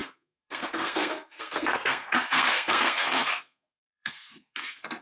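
Rustling and handling noise as fabric pieces are moved about on the sewing table: a short burst, then a longer stretch of about three seconds, then a few brief rustles near the end.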